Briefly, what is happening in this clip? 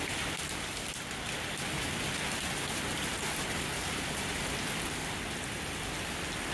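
Hailstorm with heavy rain: a steady rush of falling rain shot through with many sharp ticks and knocks of hailstones landing.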